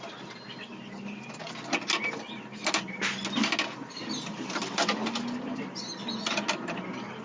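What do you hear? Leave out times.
Scattered sharp clicks and knocks of tools and wooden swing slats being handled on a wooden workbench.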